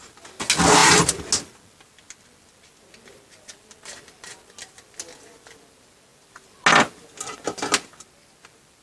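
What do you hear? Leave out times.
Handling noise from the opened Dremel 3000 rotary tool being worked on with a small screwdriver.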